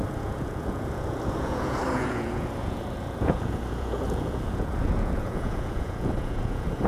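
Hero XPulse motorcycle running while riding, with wind rushing over the microphone and a couple of short clicks.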